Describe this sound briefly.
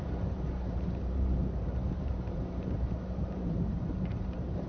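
UAZ off-road vehicle driving along a rough dirt track.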